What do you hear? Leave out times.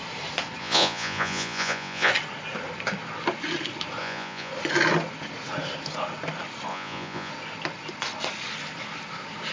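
Scattered light clicks and taps from handling painting gear at the easel.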